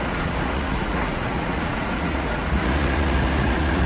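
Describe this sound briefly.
Steady roar of breaking surf with wind rumbling on the microphone.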